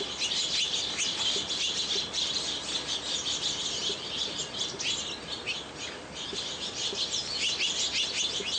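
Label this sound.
finch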